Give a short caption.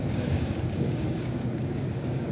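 Metro train running at speed, a steady low rumble of wheels and running gear heard from inside the passenger car.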